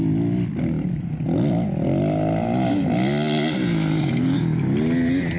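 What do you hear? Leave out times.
Dirt bike engines revving up and down on a motocross track, the pitch rising and falling again and again with throttle and gear changes.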